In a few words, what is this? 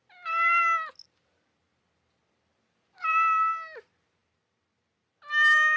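cat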